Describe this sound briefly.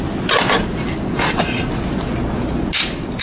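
A few light clicks and clinks of glassware.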